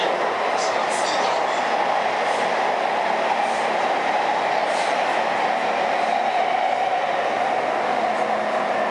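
Cabin noise of a Taipei Metro C301 train, a car fitted with a retrofitted propulsion system, running through a tunnel. The steady rumble of the wheels on the rails carries a constant mid-pitched hum, and a few faint ticks sound over it.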